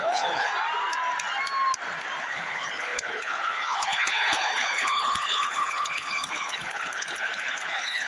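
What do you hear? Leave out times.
Hockey arena crowd noise during play: many voices talking and shouting at once in a large echoing hall.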